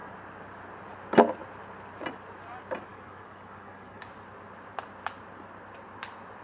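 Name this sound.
knock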